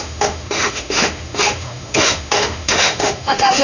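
Spatula stirring and scraping thick paneer masala gravy around a metal kadhai as it cooks down, an irregular run of scrapes and knocks against the pan.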